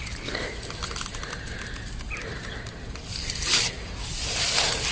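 Footsteps through grass and undergrowth, with irregular rustling and crunching strokes, a louder stroke about three and a half seconds in. Faint chirps of a bird sound early on.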